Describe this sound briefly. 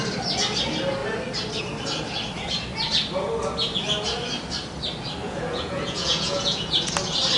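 Many small birds chirping and twittering in quick, overlapping calls throughout.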